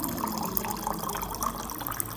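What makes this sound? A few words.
water pouring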